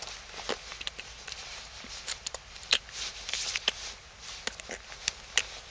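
Scattered sharp clicks and short rustles, busiest about halfway through, over a faint steady hiss: a jacket rubbing against a clip-on microphone as the wearer moves his hands.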